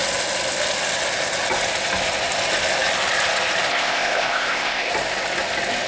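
Sauce bubbling and sizzling in a wok as pieces of raw fish fillet are slid in from a plate, with a few light clicks from the plate and spatula.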